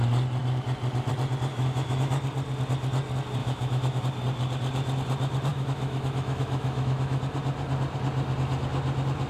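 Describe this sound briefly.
Turbo-diesel Dodge Ram pulling truck under full load as it drags a weight sled.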